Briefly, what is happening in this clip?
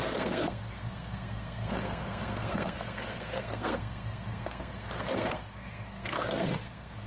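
Cardboard shipping box being cut open with a knife and its flaps pulled open: about half a dozen short scraping rips, over a steady low hum.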